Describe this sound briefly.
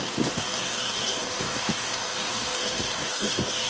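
A 3D printer, an Ender 5 Pro rebuilt as a ZeroG Mercury 1.1 CoreXY, printing at high speed (400 mm/s, 40k acceleration). Its stepper motors and fast-moving toolhead make a mechanical whir with short sharp clicks and knocks scattered throughout. Over it runs the steady hiss of a CPAP part-cooling blower.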